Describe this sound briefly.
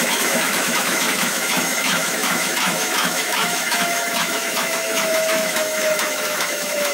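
Hotpoint front-loading washing machine running, its drum tumbling with water in it, making a steady mechanical churning.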